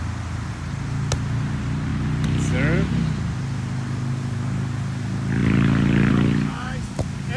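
A steady low engine hum from a motor vehicle runs throughout, grows loudest a little after five seconds in, then fades. About one and a half seconds in there is one sharp smack of a volleyball being served by hand. Players call out briefly.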